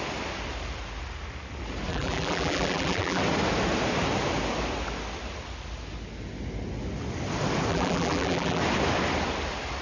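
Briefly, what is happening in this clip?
Sea surf: waves washing in and drawing back.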